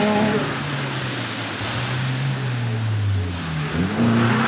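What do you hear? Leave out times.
Rally cars driven hard on a tarmac stage, one after another: engines revving high and dropping again and again through gear changes and lifts.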